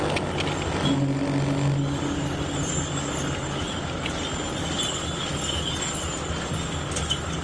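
Road traffic noise with motor vehicles running, including a steady low engine hum from about a half to three and a half seconds in.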